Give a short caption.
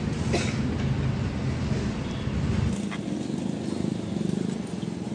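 Street traffic noise: a vehicle engine running with a steady low rumble.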